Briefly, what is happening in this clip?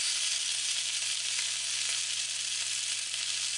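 Salted mackerel frying in oil in a pan.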